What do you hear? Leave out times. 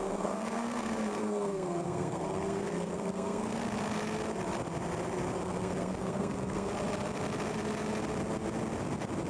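Locost club racing car's engine heard loud from on board at racing speed.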